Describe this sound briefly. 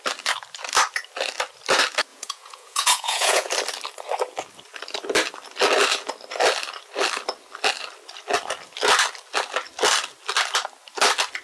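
Strawberry tanghulu being chewed close to the microphone: the hard glassy sugar shell on large King's Berry strawberries cracking and crunching between the teeth in rapid, crisp crackles.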